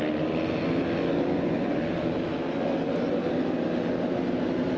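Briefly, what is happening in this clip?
Several motocross bike engines running hard in a race, a steady high-revving drone of overlapping engine notes that rise and fall as the bikes accelerate and ease off.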